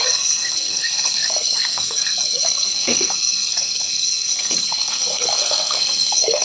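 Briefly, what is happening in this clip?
Water trickling and splashing over a steady high-pitched drone.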